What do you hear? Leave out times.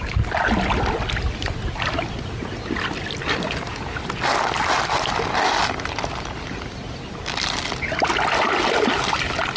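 Shallow stream water splashing and sloshing in irregular bursts as hands grope through it and over submerged rocks.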